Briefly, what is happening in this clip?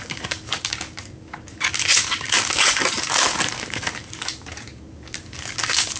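Foil wrappers of Panini Prizm baseball card packs being torn open and crinkled by hand, one pack after another.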